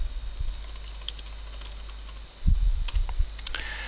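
Typing on a computer keyboard: a scattered run of key clicks, with dull low thumps near the start and again about three seconds in.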